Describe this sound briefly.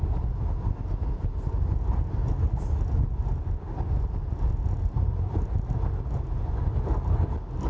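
Steady low road and tyre rumble with some wind noise, heard inside the cabin of a Tesla Model Y as it drives along a highway. There is no engine sound from the electric car.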